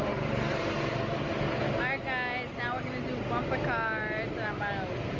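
Go-kart engines running steadily in the background, with a voice speaking briefly twice about halfway through.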